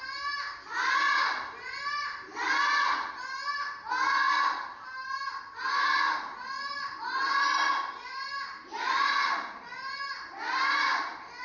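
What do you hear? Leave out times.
A class of young children chanting Khmer consonant names aloud together, syllable by syllable in a steady rhythm, as each letter on the chalkboard is pointed to.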